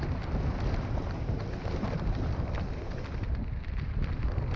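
Steady wind buffeting on the microphone from a mountain bike descending a downhill trail, with the rolling rumble of the tyres and many small rattling clicks and knocks from the bike over rough ground.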